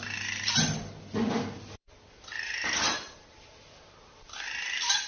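Drongo calls from a lure recording used to call in drongos: four short, scratchy calls about a second apart.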